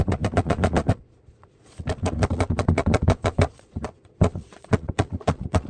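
Rapid runs of sharp knocks, about ten a second, broken by short pauses, as a cable staple is driven into a wooden stud to hold fire alarm cable in a tight spot.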